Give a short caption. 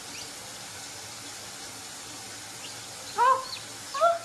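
Steady hiss of a running water tap left on to raise the room's humidity.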